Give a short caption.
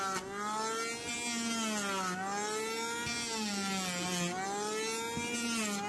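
A power tool's motor running steadily.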